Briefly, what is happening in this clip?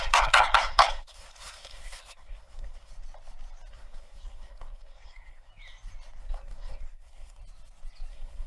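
A wooden meat mallet pounds a steak through plastic wrap on a plastic cutting board.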